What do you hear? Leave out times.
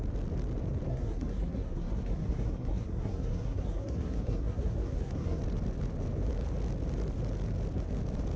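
Steady, loud wind rush and low rumble of a 2018 Honda Africa Twin DCT motorcycle under way, heard from the camera on the bike. The sound is even throughout, with no revving or gear changes standing out.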